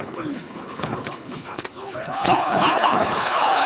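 Sharp smacks of kicks and punches landing in a kickboxing exchange, then, about halfway through, the arena crowd bursts into loud cheering and shouting as both fighters go down to the canvas.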